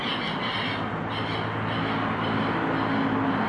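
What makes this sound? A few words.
bird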